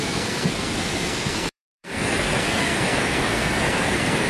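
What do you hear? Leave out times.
Steady hiss of a heavy downpour and rushing runoff water.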